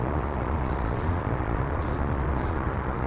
Contención Island Day 6 inner northeast - Walking to the sounds of Contención Island Day 6 Sunday January 10th
The Drive Moor Crescent Moorfield Lodore Road
Stood back from the edge of open grass
still
I am not obvious
a dog noses by then sees me
and freezes
then barks
to be chastised by its owner
England, United Kingdom, January 2021